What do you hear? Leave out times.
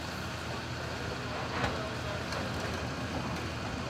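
Diesel engines of heavy machinery running steadily as an excavator tears at a burnt roof.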